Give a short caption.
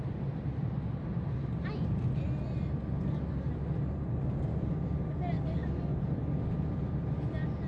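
Steady road and engine noise heard inside a car cabin while driving at speed, a low, even drone.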